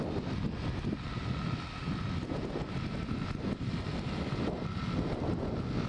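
1989 Yamaha Moto 4 250 ATV's single-cylinder four-stroke engine running steadily while riding, with heavy wind buffeting on the camera microphone.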